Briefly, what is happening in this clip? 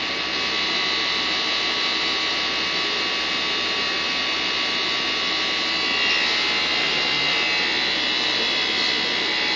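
Steady electric hum with several high whining tones from a running UV flatbed printer and its cooling equipment.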